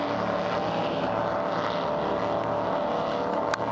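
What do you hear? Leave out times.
Supercharged, carbureted racing engines of an MTI 39 catamaran powerboat running at high speed, a loud steady drone over the rush of water.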